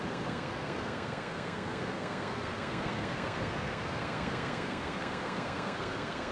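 Stream water rushing steadily over rocks, an even rush with no changes.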